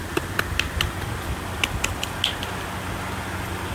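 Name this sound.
clicks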